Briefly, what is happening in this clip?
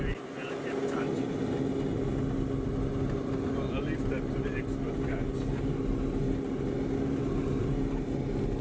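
Engine of an off-road vehicle running at a steady drone, heard from inside the cab while driving a rough dirt track.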